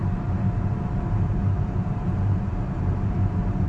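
Farm tractor's engine and drivetrain running steadily under load, heard from inside the cab as a continuous low rumble with a faint steady whine above it.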